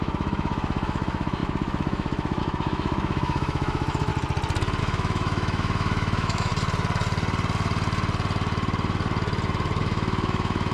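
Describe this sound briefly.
An MTZ-09N walk-behind tractor's single-cylinder petrol engine running steadily while it drives along a grassy track, heard close up from the handlebars.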